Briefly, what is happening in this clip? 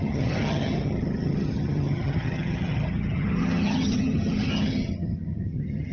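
Car driving along a road: steady low engine and road rumble, with several brief rushing swells as oncoming vehicles pass.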